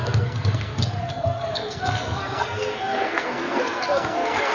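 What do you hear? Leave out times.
Game sound in a gymnasium during a basketball game: a basketball dribbled and bouncing on the hardwood court, with crowd voices and chatter throughout.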